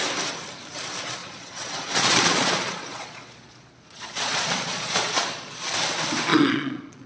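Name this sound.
plastic bag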